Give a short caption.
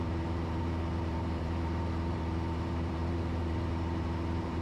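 Light airplane's engine and propeller droning steadily in cruise, heard inside the cockpit as a constant low hum with steady overtones.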